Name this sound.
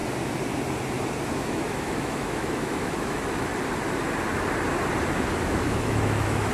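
river rapids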